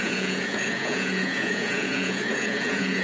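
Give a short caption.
Jig boring machine boring out the seal seat of a steam pressure valve: the rotating boring bar's tool cutting steel, a steady machining noise with a wavering high whine and a low hum that pulses on and off.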